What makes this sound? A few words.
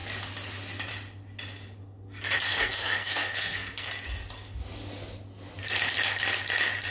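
spray can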